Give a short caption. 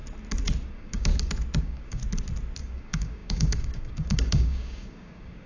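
Typing on a computer keyboard.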